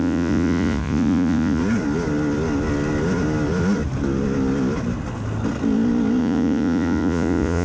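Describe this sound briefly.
Dirt bike engine running hard on a trail, its note climbing and falling again and again as the throttle is opened and rolled off.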